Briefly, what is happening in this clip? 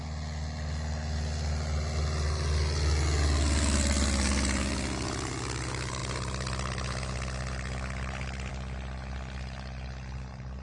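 Pietenpol Air Camper light plane making a low flyby.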